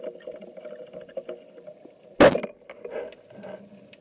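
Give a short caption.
Muffled underwater water noise picked up by a camera on a diver's speargun, with a few low whooshing swells and occasional sharp knocks and clicks.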